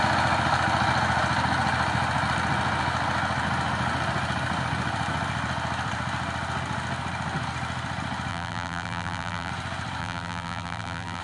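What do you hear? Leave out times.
Single-cylinder diesel engine of a two-wheel power tiller running steadily under load while it tills the soil.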